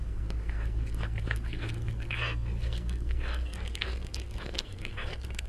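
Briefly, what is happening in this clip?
Domestic cat purring right at the microphone, a steady low rumble.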